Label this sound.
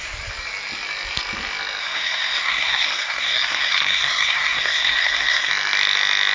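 fuel injector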